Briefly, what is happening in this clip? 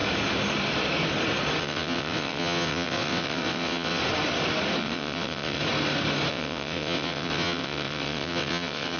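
Belt-driven wood lathe running while a hand-held gouge cuts into the spinning timber blank: a steady, unbroken scraping hiss of wood being turned, with a low machine hum beneath.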